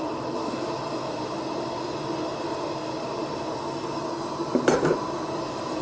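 Steady hiss of a Coleman gas stove and a gas lantern burning. About four and a half seconds in there is a short clatter as a mixing bowl is set down on a wooden cutting board.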